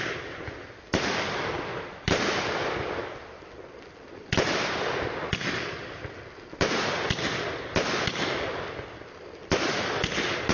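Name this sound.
fireworks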